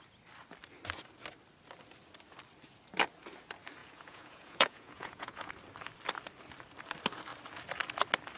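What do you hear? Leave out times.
Footsteps on grassy, stony ground.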